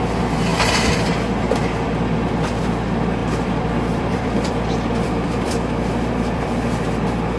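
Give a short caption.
Motorhome air conditioner running with a steady hum, under knocks and shuffling as the dinette's gas-strut table is lowered and seat cushions are fitted to make a bed.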